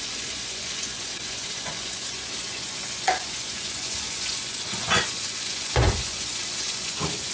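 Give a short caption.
Chickpea curry sizzling in a stainless frying pan on a gas burner, a steady hiss that slowly fades. A metal spatula scoops and scrapes in the pan, with about half a dozen sharp clinks against the metal.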